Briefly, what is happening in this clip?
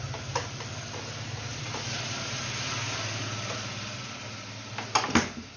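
Plastic casing of an LED TV being handled on a workbench.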